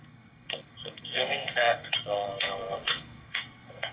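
A voice coming over a telephone line, thin and cut off in the highs, for about two seconds starting just over a second in, mixed with a run of sharp clicks. It starts after a short near-silent pause.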